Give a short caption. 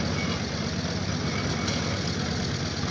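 Engine running steadily, from the machinery driving steel sheet piles into dense clay soil. It is an even, unbroken rumble with no separate hammer blows.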